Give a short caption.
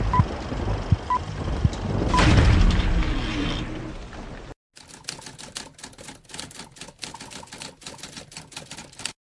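Film-leader countdown.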